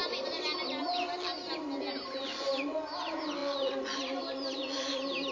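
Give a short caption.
Many birds calling at once: a dense, steady run of quick, high chirps that each slide downward, over lower wavering calls.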